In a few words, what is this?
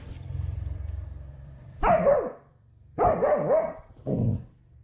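dog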